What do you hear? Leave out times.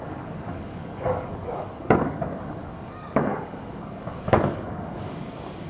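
Aerial fireworks shells bursting in a string of about six bangs, irregularly spaced.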